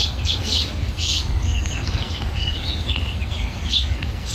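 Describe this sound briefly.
Outdoor chirping.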